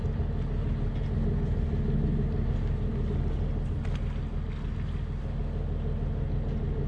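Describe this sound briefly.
Boat's engine running steadily, a low even drone, with a few faint clicks over it.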